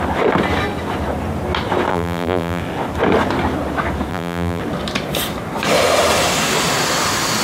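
Rubber mountain-bike tyre being pushed and worked onto its rim by hand: a few short rubbing squeaks and creaks, the loudest about half a second and three seconds in. A faint steady hiss comes in near the end.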